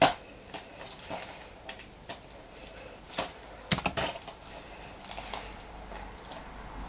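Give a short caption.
Irregular clicks, taps and scratches of fingers working at a plastic DVD case that will not open.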